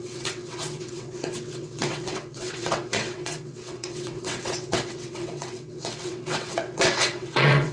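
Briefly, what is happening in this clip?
A deck of oracle cards being shuffled by hand: a run of soft card clicks and rustles.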